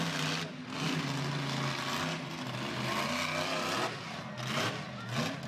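Monster truck engine revving hard in repeated surges, its pitch rising and falling, with a few brief dips in power between pushes.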